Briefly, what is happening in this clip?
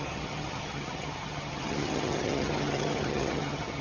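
Rental go-kart engine heard onboard while racing, its pitch rising and falling as the kart accelerates and lifts off through the corners.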